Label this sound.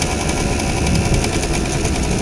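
moped engine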